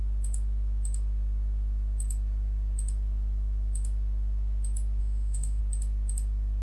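Low, steady electrical hum with faint, light clicks about once or twice a second.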